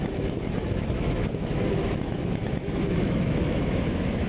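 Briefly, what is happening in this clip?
Go-kart engine running hard around an indoor track, heard onboard as a dense, rattling drone.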